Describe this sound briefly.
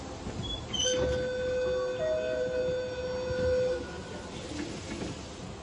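Inside a double-deck suburban electric train stopped at a platform with its doors open: a steady rumble of the train and station.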